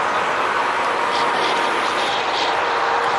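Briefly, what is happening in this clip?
Steady drone of vehicle engines and traffic, holding faint steady tones throughout, with a few faint clicks.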